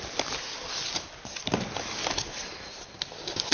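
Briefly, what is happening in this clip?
Packing tape on a large cardboard shipping box being cut open with a hooked blade: scraping and a run of light clicks and knocks on the cardboard.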